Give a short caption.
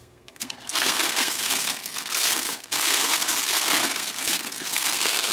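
Shoe box being opened: scattered rustles and light knocks of the cardboard box and lid.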